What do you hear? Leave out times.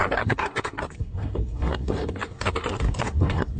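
Steel anchor chain clinking and rattling as it is hauled and laid out in rows on the deck: a dense, irregular clatter of links knocking against each other and the deck.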